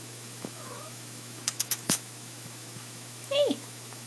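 Domestic cat meowing: a faint short call about a second in, then a louder meow near the end that falls in pitch. A few sharp clicks come in between.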